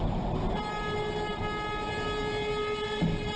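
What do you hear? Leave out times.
Road and engine noise.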